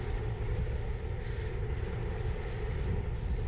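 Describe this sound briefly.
Wind rushing over the microphone of a camera riding on a moving road bicycle: a steady low rumble mixed with tyre noise on tarmac.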